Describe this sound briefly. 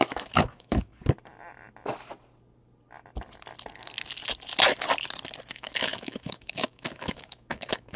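Trading card pack being torn open by hand: a foil wrapper tearing and crinkling in many short crackling strokes, in two busy stretches.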